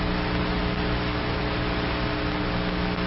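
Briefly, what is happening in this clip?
Steady hum and hiss of an old film soundtrack.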